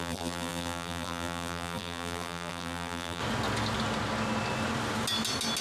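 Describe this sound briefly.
Battered chicken and potato pieces sizzling in deep oil in a wok, over a steady low hum, as a stainless steel spider strainer and ladle scoop them out.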